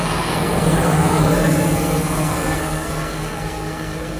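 John Deere R4050i self-propelled sprayer's diesel engine idling with a steady hum.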